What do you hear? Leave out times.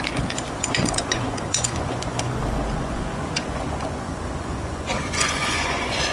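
Metal-framed wooden belt buckles clicking and clinking against each other as they are handled, with leather straps rustling. A handful of sharp clicks, the loudest late on.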